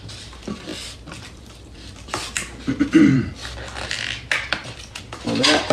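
Latex twisting balloon being handled and stretched by hand: scattered rubber squeaks and light clicks, with a couple of short pitched squeals, one about halfway through and one near the end.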